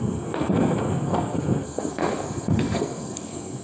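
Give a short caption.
Aerial fireworks going off in a dense, continuous run of bangs and crackling, with sharper single reports scattered through it.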